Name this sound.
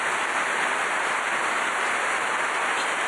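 applause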